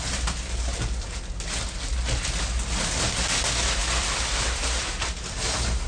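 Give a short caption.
Packaging being pulled off a PC case.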